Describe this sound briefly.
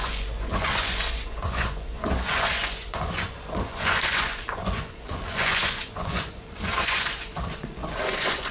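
Hands tossing and squeezing chopped onion, chilli and coriander with salt in a stainless steel bowl: repeated wet rustling, crunching strokes at an uneven pace, with the odd sharper tap against the bowl.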